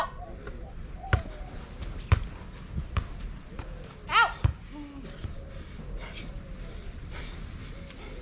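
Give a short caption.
A volleyball rally.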